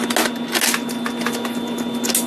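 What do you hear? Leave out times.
Irregular small clicks and taps of hand tools and metal carburetor parts being handled while an outboard carburetor is opened up, a few of them sharper knocks. A steady low hum runs underneath.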